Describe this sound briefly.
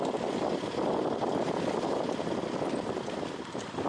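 Steady rushing noise of wind and choppy sea water, with no distinct engine or horn sound.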